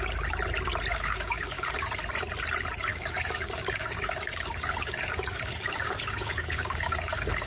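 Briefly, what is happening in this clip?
Shallow creek trickling steadily over rocks through a small cascade between boulders.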